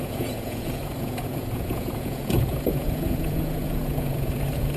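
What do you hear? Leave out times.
Boat's outboard motor running steadily.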